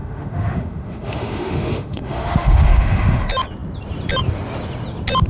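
Rustling and rubbing noises from a person moving through a bodyweight exercise on a mat, with a low rumble about three seconds in and a few sharp clicks near the end.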